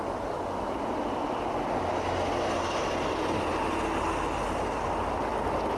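Road traffic going by, with a yellow school bus passing close about two and a half seconds in, the loudest moment.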